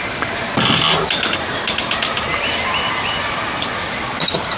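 Hand screwdriver driving screws into the steel leg bracket of a plastic folding table: a few short runs of clicking and rattling about a half to one and a half seconds in, then a single sharp click near the end.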